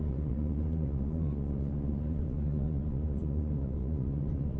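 Steady low drone of a jet airliner's engines and rushing air as heard inside the cabin during the climb after take-off, with a faint steady whine above it.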